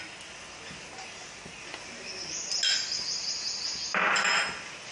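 A spoon and a nonstick kadai as a teaspoon of ghee goes into the pan: a sharp clink of metal about three seconds in, a faint high hiss, then a brief clatter just after four seconds.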